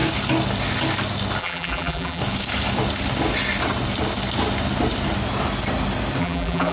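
Rice-batter pancake sizzling steadily in ghee in a metal kadai, with a metal spatula scraping and pushing against the pan in the first few seconds and once more near the end.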